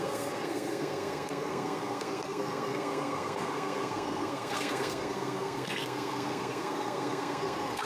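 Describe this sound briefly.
Large pot of soup broth steaming, with broth being ladled and poured, over a steady hiss and hum, and a few sharp clinks.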